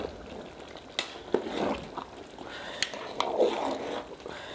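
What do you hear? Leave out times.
A metal ladle stirring half-cooked chicken biryani rice in a large pot, with rough swishing through the rice and several sharp clinks of the ladle against the pot.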